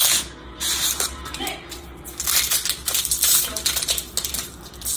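Foil wrapper of a Pokémon trading-card booster pack crinkling and tearing as it is opened by hand, with a sharp rustle right at the start and a run of crackles in the middle.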